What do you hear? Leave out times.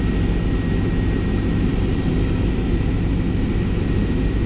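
Helicopter in flight, its engine and rotor running in a steady low drone with a thin, steady high tone over it.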